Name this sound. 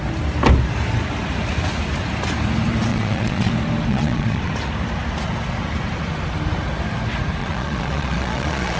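car engine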